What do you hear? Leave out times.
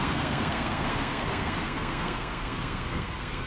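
Churning wake water rushing behind a twin-engined motor yacht, with wind buffeting the microphone.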